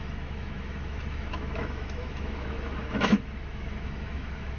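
Car engine idling, a steady low hum heard inside the cabin, with one brief louder sound about three seconds in.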